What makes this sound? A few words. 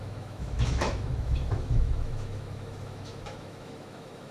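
kitchen clatter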